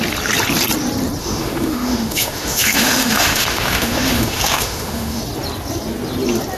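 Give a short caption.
Water poured from a plastic bucket onto clay soil in a plastic tub, trickling and splashing faintly, with a few sharper splashes.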